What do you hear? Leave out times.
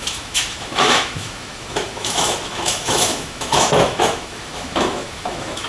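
Hand tools clattering and knocking as screwdrivers are fetched: about seven irregular knocks and clinks.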